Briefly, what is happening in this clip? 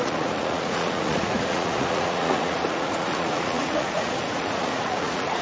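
Steady rushing wash of choppy river water, stirred by a passing boat's wake, with some wind.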